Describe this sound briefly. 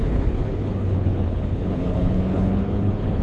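Triumph Tiger 1050's three-cylinder engine running at speed through a series of bends, its pitch repeatedly rising and falling, under a heavy rush of wind on the microphone.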